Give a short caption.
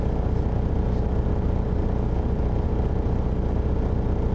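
Detroit Diesel Series 60 engine of a 2001 MCI D4000 coach running steadily, heard from inside the bus: an even low drone with a steady hum that holds without change.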